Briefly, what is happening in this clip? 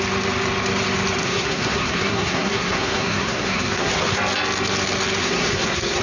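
Automatic vertical cartoner and its infeed conveyor running: a steady motor hum.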